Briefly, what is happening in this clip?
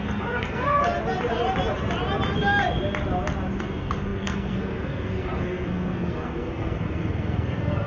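Cricket players' voices talking and calling across the field, none of it clear speech.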